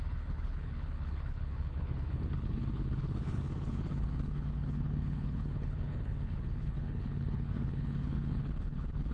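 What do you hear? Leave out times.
Yamaha MT-07's parallel-twin engine running through an SP Tadao Power Box full aftermarket exhaust while riding, its note shifting in pitch a few times with throttle.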